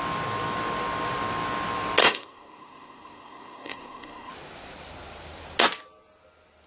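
Benjamin Marauder .177 pre-charged pneumatic air rifle firing twice, two sharp reports about three and a half seconds apart, with a fainter click between them.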